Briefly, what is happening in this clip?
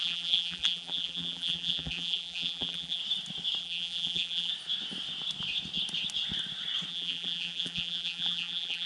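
Night chorus of frogs calling, a dense, fast high trill held without a break, with a low rumble beneath it in its later part.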